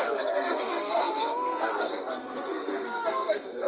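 Several people talking and calling out at once, their voices overlapping into a jumble with no single clear speaker; the recording sounds thin, with no low end.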